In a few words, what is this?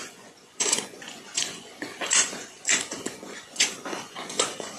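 lip smacking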